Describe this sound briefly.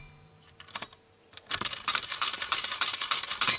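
Walther WSR 160 pinwheel mechanical calculator being worked by hand.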